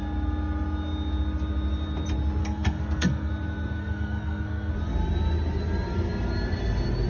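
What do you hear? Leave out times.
Pratt & Whitney PT6A-41 turboprop being spun up by its starter, heard from inside the cockpit: a thin whine slowly rising in pitch as the gas generator speeds up.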